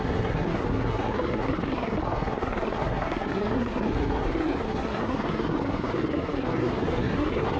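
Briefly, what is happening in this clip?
Rotor and engine noise from low-flying military rotorcraft, a CH-47 Chinook and V-22 Osprey tiltrotors.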